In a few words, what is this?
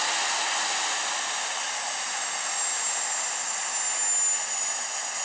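jet engine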